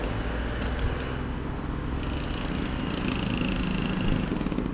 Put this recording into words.
A short sound walk through a busy shopping area with road works into a coffe shop. MixPre 6 II with 2 Sennheiser MKH 8020s.